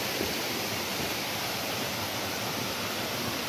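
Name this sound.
stream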